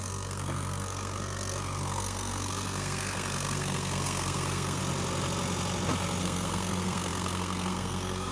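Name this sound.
tractor engine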